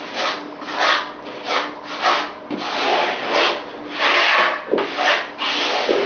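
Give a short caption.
Putty knife scraping over fiberglass mesh tape on cement backer board, pressing the tape flat along the wall seams in about a dozen quick strokes.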